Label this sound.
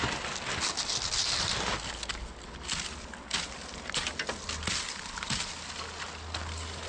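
footsteps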